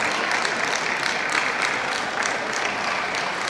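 Audience applause: many hands clapping steadily.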